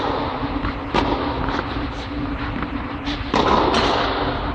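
Tennis ball struck by rackets in a rally: sharp pops, one about a second in and two in quick succession about three and a half seconds in, each with a booming echo under a fabric air dome. A steady low hum runs underneath.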